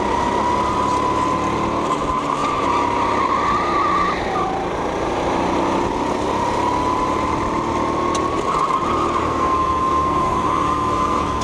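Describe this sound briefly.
Go-kart engine running continuously under the driver at speed, its pitch rising and falling slowly as the throttle is worked through the corners.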